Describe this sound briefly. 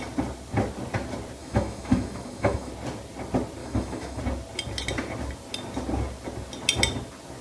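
Siemens iQ700 front-loading washing machine's drum turning the wet load during a 60 °C whites wash: an uneven run of soft thuds and sloshes as the laundry tumbles.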